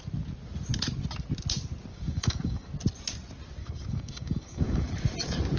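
Dry twigs and sticks cracking and rustling as they are handled and laid on a campfire's embers, with several sharp snaps. About four seconds in, the fire takes hold and burns with a low, steady crackle.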